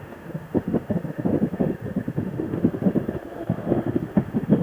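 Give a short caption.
A motorcycle under way: wind buffeting the rider's microphone.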